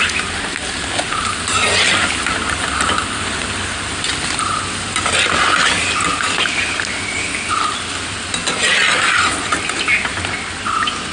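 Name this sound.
deep frying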